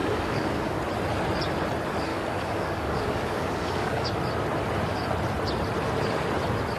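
Steady rushing outdoor noise, of the kind wind and lapping water make, with faint short high chirps every half second to a second.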